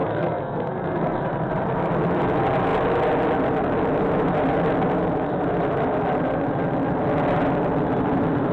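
Steady roar of F/A-18 Hornet jet engines as five jets fly in close formation.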